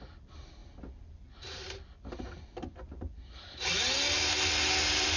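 A few quiet knocks, then about four seconds in an electric drill starts up. Its motor whine rises in pitch and holds steady as it bores a pilot hole from inside through the sailboat's fibreglass hull.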